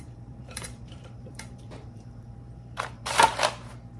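A few short clicks and knocks from a kitchen knife against the plate and cutting surface as sliced pork tenderloin is moved onto a plate, with a louder cluster of clatter about three seconds in.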